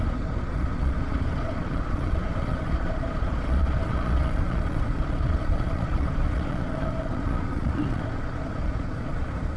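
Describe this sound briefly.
Suzuki Gixxer single-cylinder motorcycle engine running steadily while cruising at a constant throttle, over a low rumble of wind on the microphone.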